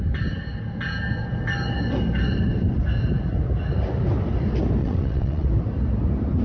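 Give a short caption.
An NJ Transit multilevel push-pull commuter train approaching and rolling along the platform.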